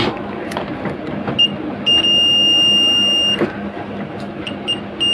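Multimeter continuity beeper sounding as the test probes bridge a shorted component: a short chirp, a steady high beep of about a second and a half, two quick chirps, then another steady beep near the end, with light clicks of the probe tips. The beep signals a short, here found on the MOSFET gate resistors of a faulty inverter board.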